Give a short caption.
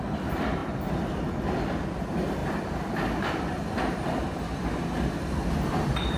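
NYC Subway R68/R68A train running on the rails.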